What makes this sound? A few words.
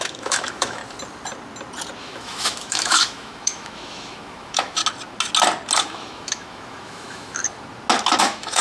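sockets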